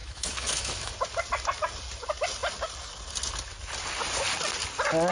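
A chicken clucking in a quick run of short notes, then a louder, longer call near the end.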